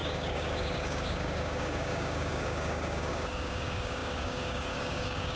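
Steady outdoor background noise with a constant low hum, and a few short high chirps near the start and again near the end. The background changes abruptly about three and a half seconds in, where the recording cuts to a new shot.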